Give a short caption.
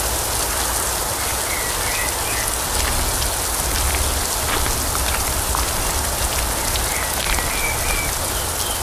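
Steady rain falling as an even hiss.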